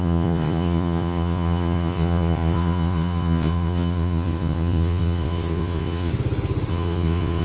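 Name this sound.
motorcycle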